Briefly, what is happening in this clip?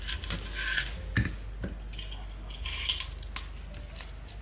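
Crisp green vegetable stems snapping into short pieces, which land with a light clatter in a stainless steel tray: scattered clusters of sharp, crisp snaps.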